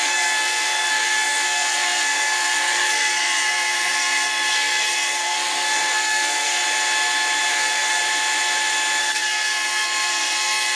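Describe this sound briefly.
A 40-year-old Shopsmith jointer, driven by the Shopsmith headstock motor, running through a pass on a 2x4 edge, sped up threefold into a high, steady whine.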